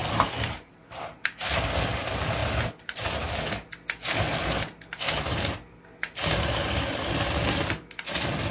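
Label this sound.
toy motor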